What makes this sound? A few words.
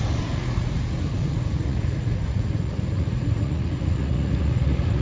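road traffic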